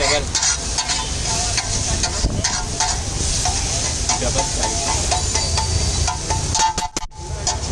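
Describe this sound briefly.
A metal spatula scrapes and chops scrambled eggs across a large flat iron tawa in quick, repeated strokes, over the steady sizzle of egg frying in oil.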